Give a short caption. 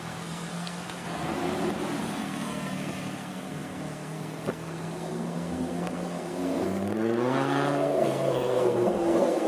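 Lamborghini Gallardo V10 running at low revs as the car rolls closer.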